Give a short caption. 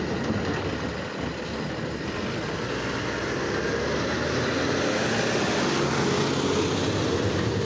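Autocar garbage truck's diesel engine running while its McNeilus automated side-loader arm lowers and releases a cart.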